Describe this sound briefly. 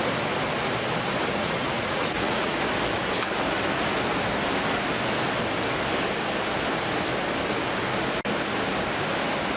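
Steady, even rushing din of a fish processing line.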